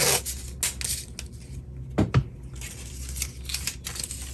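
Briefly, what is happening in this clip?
Blue painter's tape being pulled off the roll in several rasping rips, with a few sharp clicks in between.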